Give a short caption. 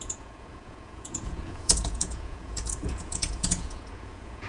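Computer keyboard typing, in two runs of keystrokes.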